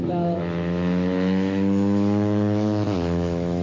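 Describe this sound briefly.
Racing motorcycle engines at high revs, accelerating through a corner, passing one after another. The pitch climbs and drops sharply at each upshift, over and over.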